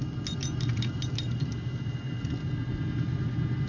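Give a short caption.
Steady low rumble.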